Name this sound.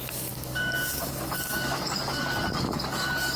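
backup alarm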